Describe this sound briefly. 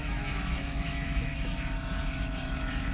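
Car engine droning steadily inside the cabin at highway cruising speed, with road noise; its pitch sinks slowly as the car eases off.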